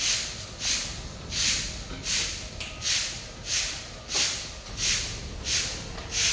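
Regular pulses of hissing noise, about three every two seconds, evenly spaced and steady, over a low rumble.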